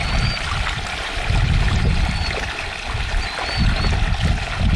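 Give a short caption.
Shallow water trickling over rocks and a small stick dam at a spring's outflow, with irregular gusts of wind rumbling on the microphone.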